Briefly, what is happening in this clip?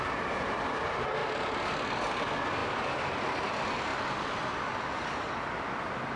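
HLF 20 rescue fire engine sounding its siren and horn continuously as it drives away.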